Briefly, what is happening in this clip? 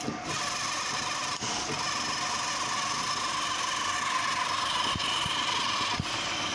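Electric motor driving a high-pressure triple-plunger (HTP) washer pump, running steadily.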